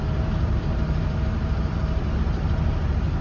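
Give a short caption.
AC sleeper coach cruising on a highway, heard from inside the bus: a steady low engine drone with tyre and road noise.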